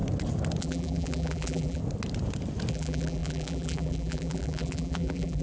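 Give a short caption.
Wood fire crackling in a fireplace: frequent irregular pops and snaps, a few much sharper than the rest, over a steady low rush.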